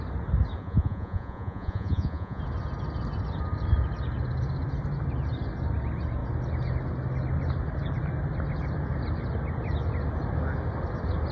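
Small birds chirping over and over, high and short, over a steady low rumble that becomes a little stronger about four seconds in.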